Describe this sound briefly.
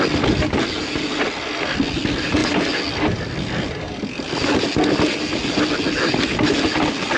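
Yeti SB150 mountain bike riding fast down a rough, technical descent: a steady rush of tyre and trail noise, broken by frequent knocks and rattles as the bike hits bumps.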